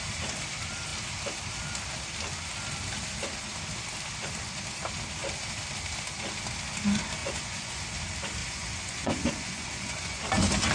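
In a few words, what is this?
frying pan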